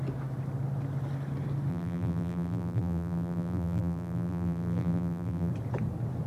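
A boat motor humming steadily on open water, its pitch dropping slightly about five and a half seconds in, with wind and water noise around it.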